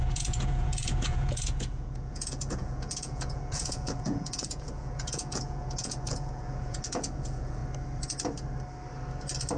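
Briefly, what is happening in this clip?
Ratchet chain binder being cranked to tighten a tow chain.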